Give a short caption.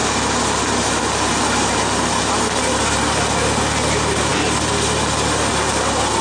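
Steady hiss of steam from Bulleid West Country class steam locomotive 34027 Taw Valley, with a low, even hum underneath and no exhaust beat.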